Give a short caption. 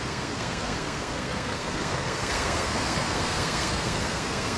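Ocean surf breaking and washing over jetty rocks, a steady loud rush of white water, with wind buffeting the microphone.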